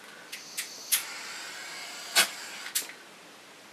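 Butane torch flame hissing for about a second and a half while a small pile of silver glyoximate is heated and burns away, with a few sharp clicks before the hiss, where it starts, and two more where it ends and just after.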